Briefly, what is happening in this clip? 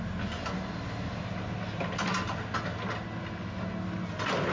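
CAT 315C hydraulic excavator's diesel engine running steadily while its bucket digs dirt, with scattered clanks and knocks of the bucket and rocks.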